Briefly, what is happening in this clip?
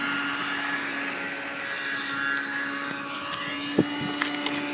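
Quadcopter's four Peak 2212 brushless motors and propellers whirring, several tones drifting up and down in pitch.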